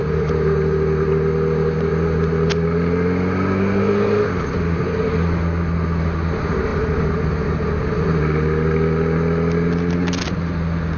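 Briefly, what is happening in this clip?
Honda CB1000R inline-four engine running as the motorcycle is ridden, its note rising under throttle and dropping back several times, with a few brief clicks.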